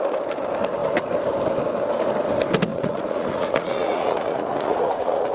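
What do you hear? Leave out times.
Skateboard.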